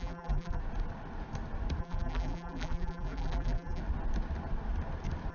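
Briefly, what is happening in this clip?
Typing on a computer keyboard: irregular key clicks, a few at a time, over a steady low background rumble.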